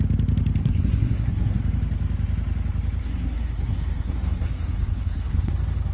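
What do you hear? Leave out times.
2009 Aprilia Tuono 1000's V-twin engine running through aftermarket Akrapovic exhausts.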